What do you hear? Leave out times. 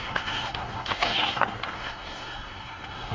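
Room noise with soft rustling and scattered light knocks.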